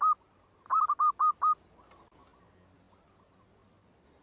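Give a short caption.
Zebra doves cooing.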